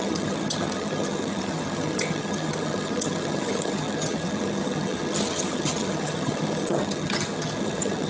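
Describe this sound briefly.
Cooked crab legs being cracked and picked apart by hand, with eating sounds and scattered small sharp cracks over a steady background hum.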